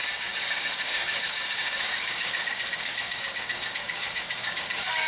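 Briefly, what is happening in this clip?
Atlas N-scale ALCO S-2 model locomotive's factory DCC sound decoder playing a diesel switcher's engine sound through its small speaker, a steady, tinny hiss with a thin high tone.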